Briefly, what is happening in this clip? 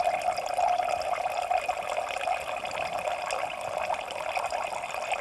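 Acidified leach draining from a glass separatory funnel's stopcock in a thin stream into a glass beaker.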